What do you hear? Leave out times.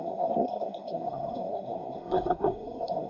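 Underwater ambience picked up by a submerged camera: a steady muffled rumble.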